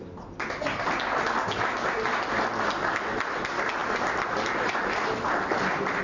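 Audience applauding an award presentation: a dense, steady clapping that breaks out suddenly less than half a second in and keeps going.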